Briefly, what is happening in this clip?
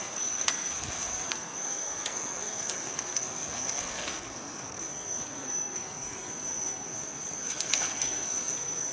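Steady high-pitched drone of insects calling, a continuous ringing tone with a few short sharp clicks scattered over it.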